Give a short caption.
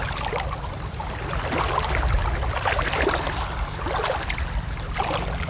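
Wind rumbling on the microphone over shallow seawater lapping and splashing around wading legs.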